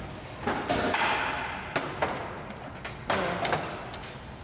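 Metal paint cans knocking and clanking as they are handled: a handful of sharp knocks, some in quick pairs, the loudest about a second in and again around three seconds.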